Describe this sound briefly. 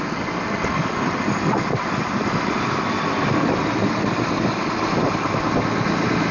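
Mechanized fishing boat's engine running steadily.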